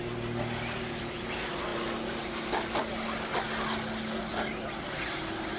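1/8-scale electric RC buggies racing on a dirt track: their motors whine up and down in short glides as they accelerate and brake, over a continuous hiss, with a steady low hum underneath.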